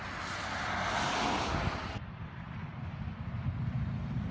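A minibus passing on a wet road, its tyre hiss swelling to a peak and cutting off suddenly about two seconds in. After that comes the low engine rumble of a passing tanker lorry.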